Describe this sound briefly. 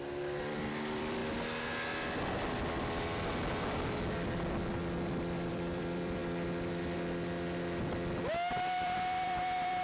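Small outboard motor on an inflatable dinghy opening up from low revs.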